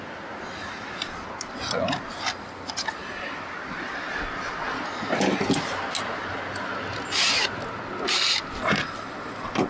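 Small metal tools and parts handled with light clicks and knocks, then a small drill bit fitted into a Ryobi 18V cordless drill's chuck. Two short rattling bursts come about a second apart near the end.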